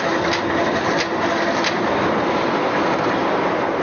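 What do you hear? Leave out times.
Rotary slitting machine for tinplate running.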